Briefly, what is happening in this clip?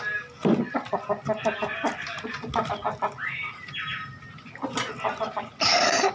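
A large kitchen knife slicing and scraping into a mackerel tuna's head on a wooden chopping block.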